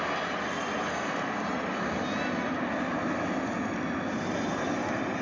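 Formation of Aermacchi MB-339 jet trainers flying past in close formation: a loud, steady jet rush.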